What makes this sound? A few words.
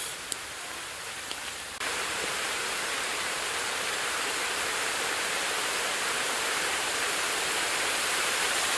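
rain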